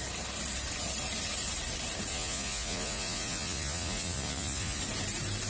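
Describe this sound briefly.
Pan-type concrete mixer running, its engine giving a steady drone throughout.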